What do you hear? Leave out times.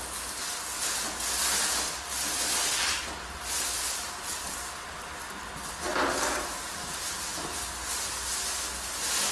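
Thin plastic gloves and plastic wrap crinkling and rustling as wet hair is wound onto a perm rod.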